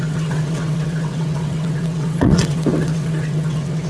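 A sponge scrubber handled over a bowl of suds in a sink: one sharp tap about two and a half seconds in, with a fainter tap just after, over a steady low hum.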